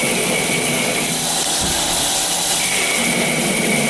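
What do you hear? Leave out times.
CNC lathe turning a shaft with a WNMG carbide insert under flood coolant: steady machining noise with a high tone and coolant spray hiss. It breaks off briefly several times as the tool finishes a pass and moves back for the next.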